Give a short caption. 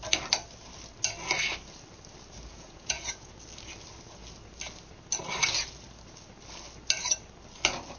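Metal spoon stirring a moist, oil-dressed couscous salad in a glass jug.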